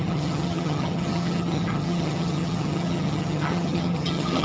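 Steady electric motor hum of kitchen machinery, with a few faint scrapes of a metal spatula stirring chicken curry in a large kadhai.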